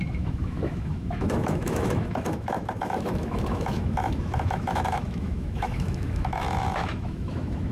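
Sheet winch being worked to trim the jib on a sailboat: a run of rapid ratcheting clicks and creaks starting about one and a half seconds in and lasting a few seconds, with another short creak near the end, over a steady rush of wind and water.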